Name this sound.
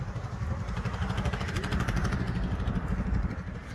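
car engine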